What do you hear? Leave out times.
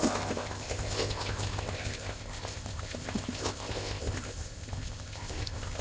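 Shallow water lapping and sloshing around wading legs, with irregular small splashes over a low steady rumble.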